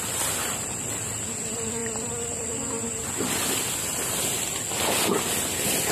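Outdoor insects: a steady high-pitched drone from singing insects, with a flying insect buzzing past about two seconds in for a second or so. A short rustle and tap come about five seconds in.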